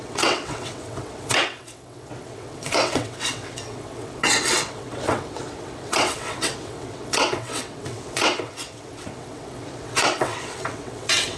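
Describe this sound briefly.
Kitchen knife cutting carrots and a cucumber on a wooden cutting board.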